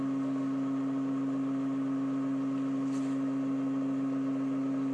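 Vision Blue mini converter running on test, its aluminium magnet rotor driven by pulsed coils: a steady, unchanging hum with a clear pitch.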